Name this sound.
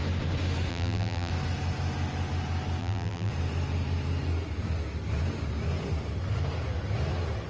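car engine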